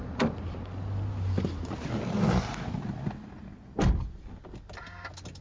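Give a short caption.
Driver's door of a Subaru Impreza WRX STI opened and someone climbing into the seat, with latch clicks and rustling.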